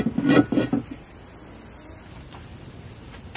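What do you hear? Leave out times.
Earthenware pots, their lids and a small clay stove being handled and set down on wooden shelves and a wooden table.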